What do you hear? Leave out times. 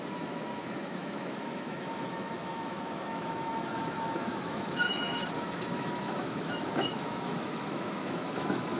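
Low-floor city tram passing close by, a steady running hum with a faint whine.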